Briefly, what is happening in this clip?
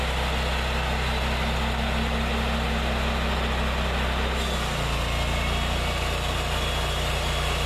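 Wood-Mizer LT40 portable band sawmill sawing a white pine log: a steady engine drone with the hiss of the band blade cutting.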